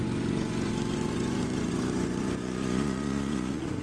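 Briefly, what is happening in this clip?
2003 Honda Shadow 750's V-twin engine running at cruising speed, its pitch dropping and climbing again a few times as the throttle changes. Wind and road noise run under it.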